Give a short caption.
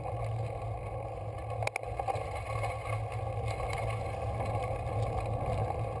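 Steady wind and road noise from a road bike climbing a rough gravelly road.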